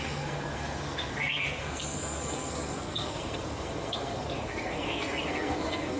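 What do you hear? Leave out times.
Several small birds calling in the forest.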